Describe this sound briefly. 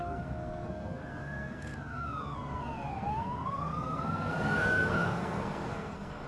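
A siren wailing slowly up and down.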